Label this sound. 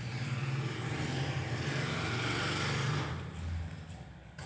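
vehicle engine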